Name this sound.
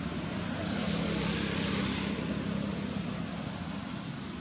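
traffic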